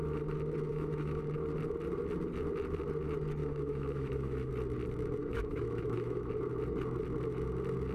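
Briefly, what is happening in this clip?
Snowmobile engine running along the trail.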